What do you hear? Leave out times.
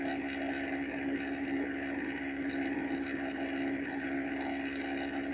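Steady background machine hum on the microphone, with one strong unchanging tone and a light hiss.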